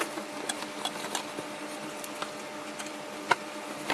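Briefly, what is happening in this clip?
Bedding being handled while a bed is made: soft rustling of sheets and pillows with scattered light taps and a few sharp clicks, over a faint steady hum.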